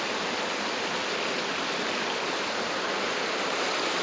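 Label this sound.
running water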